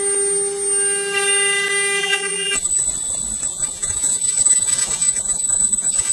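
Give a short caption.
Spindles of a multi-head rotary CNC router running and cutting, with a steady high whine.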